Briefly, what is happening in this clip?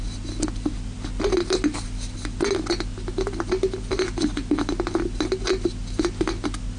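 Fingers tapping quickly and irregularly on hard objects close to the microphone, with small flurries of rapid taps and a few scratchy touches.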